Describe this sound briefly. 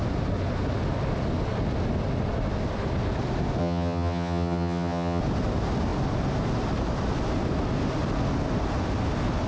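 Motorbike riding at a steady speed, with heavy wind rush on the microphone over the low, steady drone of the engine.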